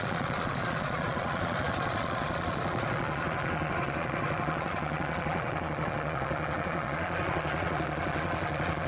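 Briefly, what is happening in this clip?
Single-cylinder diesel engine of a Kubota two-wheel walking tractor running steadily under way, with a fast, even chugging.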